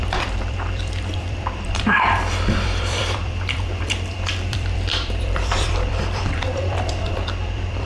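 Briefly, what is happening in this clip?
Two people eating rice and buffalo curry with their hands: chewing, mouth noises and small clicks of fingers working the food.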